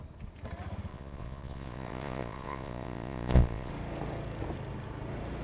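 A motor scooter's small engine running steadily at low revs, with one loud sharp thump about three and a half seconds in.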